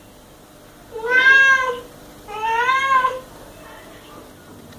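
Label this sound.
cat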